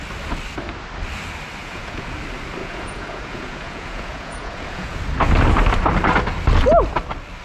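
Mountain bike rolling down a dirt trail: steady tyre and wind noise, growing louder and rougher about five seconds in as the bike rattles and knocks over rough ground.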